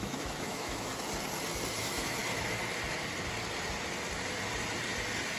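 Postwar Lionel O-gauge freight train, headed by a 1666 Prairie steam locomotive, running past on three-rail tubular metal track: a steady rolling rumble and whir of the cars' wheels on the rails.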